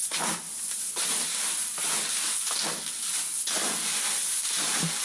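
Whole grain (wheat, barley, corn and sunflower seed) rustling and swishing as a hand stirs it around a galvanized metal tub, in repeated irregular strokes. The grain is being mixed whole, before grinding into poultry feed.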